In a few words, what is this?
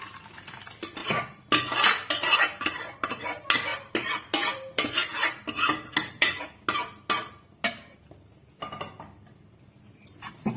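spoon and pot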